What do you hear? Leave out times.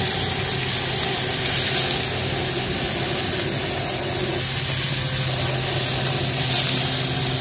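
USDA Select New York strip steaks sizzling steadily as they sear on a hot grill grate.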